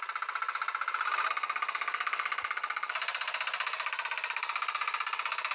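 Small engine of a walk-behind mini tiller (hand tractor) running steadily under load while tilling soil, with a rapid, even firing beat.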